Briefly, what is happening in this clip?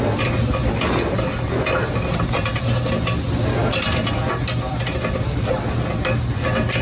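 Irregular light clicks and scrapes of an upstream oxygen sensor being spun out of its threaded exhaust-pipe bung by hand, its wire and connector rattling against the pipe, over a steady low hum.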